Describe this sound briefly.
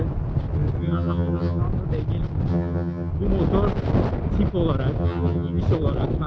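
Steady, heavy wind noise buffeting the microphone of a motorcycle ridden at highway speed.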